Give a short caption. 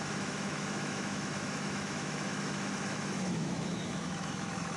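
24-valve 5.9-litre Cummins turbo diesel in a 2001 Dodge Ram 2500 running steadily at a held engine speed.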